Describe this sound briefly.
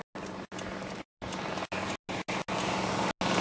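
Car engine hum and road noise from inside a moving car.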